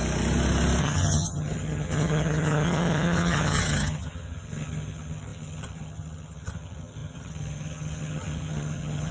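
Go-kart engine running as a kart passes close, loudest about three seconds in, then cut off abruptly near four seconds; after that a fainter kart engine that slowly grows louder.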